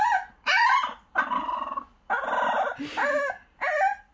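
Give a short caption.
French Bulldog puppy howling and yelping over and over.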